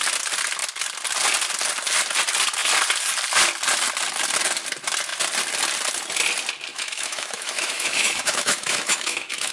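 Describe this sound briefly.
Plastic LEGO parts bag crinkling as it is handled and opened.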